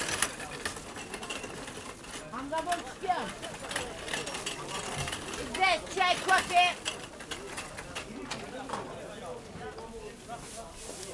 Sennoy market, Saint-Petersburg, Russia - Sennoy market
SPb Sound Map project
Recording from SPb Sound Museum collection
Sankt-Peterburg, Russia, 29 March 2015, ~16:00